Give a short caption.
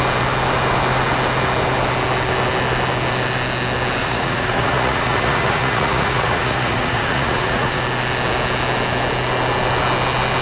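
Onboard sound of a radio-controlled model plane in flight: the motor and propeller running with a steady hum under the rush of air past the camera.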